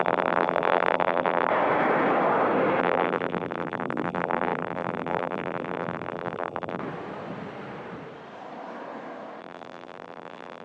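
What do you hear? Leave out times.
Twin-engine business jet's rear-mounted turbofans spooling up for takeoff.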